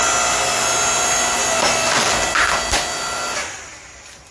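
Electric log splitter's motor and hydraulic pump running with a steady whine. A few sharp cracks come about two to three seconds in as a log splits. The whine then fades away near the end as the motor stops.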